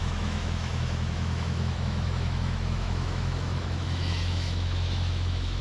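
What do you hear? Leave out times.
Boat engine droning steadily while under way, with the wake churning and rushing behind the stern and wind buffeting the microphone.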